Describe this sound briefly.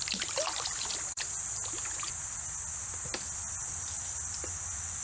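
Steady high-pitched insect chorus over a low rumble of water and wind.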